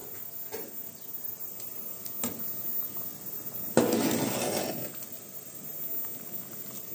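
Metal utensils clinking and scraping against pots and pans while stirring food on the stove, with one loud clank about halfway through.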